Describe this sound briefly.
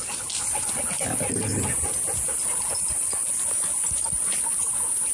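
A dog panting close by, with scattered light clicks, over a steady high-pitched buzz that lasts throughout.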